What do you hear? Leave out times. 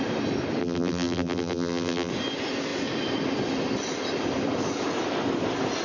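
Double-stack intermodal container cars of a freight train rolling past, a steady rumble with the rhythmic clickety-clack of wheels over the rail joints.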